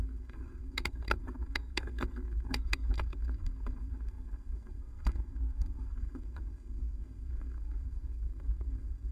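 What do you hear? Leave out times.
Steady low wind and road rumble from riding a bicycle on paved road, heard on a bike-mounted camera.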